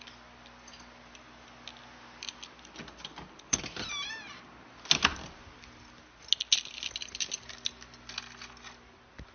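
A bunch of keys jangling in clusters of metallic clinks in the second half, with a couple of heavy thumps and a brief wavering high squeak a little after four seconds in.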